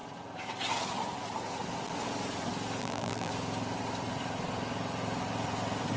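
Motorized outrigger boat's engine running steadily, getting louder about half a second in, with sea water rushing and splashing along the hull.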